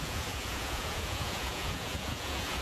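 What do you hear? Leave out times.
Ocean surf washing steadily, with wind buffeting the microphone in a low rumble.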